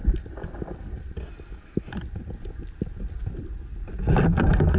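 Muffled underwater sound picked up through a camera's waterproof housing: a low rumble with scattered clicks and knocks, then a louder burst of rushing and knocking about four seconds in as the diver reaches and works the spear among the rocks.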